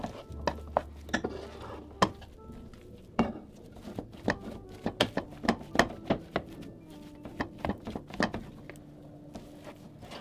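Metal potato masher knocking and clicking against the bottom and sides of a pan as boiled potatoes are mashed, in irregular strokes about one to three a second.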